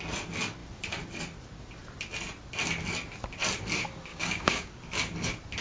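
Scratchy strokes of a drawing tool sketching lines on a wall, irregular, roughly two a second, some short and some drawn out longer.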